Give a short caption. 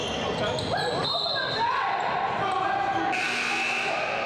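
Indoor basketball game in a large, echoing gym: players and spectators calling out and talking over one another, with a basketball bouncing on the hardwood and short high squeaks now and then.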